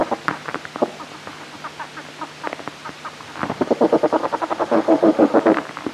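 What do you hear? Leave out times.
Caterpillar stridulating inside an ants' nest by vibrating a hard internal organ, recorded with a particle velocity microphone and played back over loudspeakers.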